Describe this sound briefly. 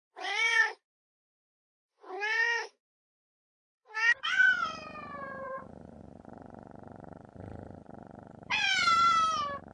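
Kittens meowing over and over, short calls that rise and fall in pitch.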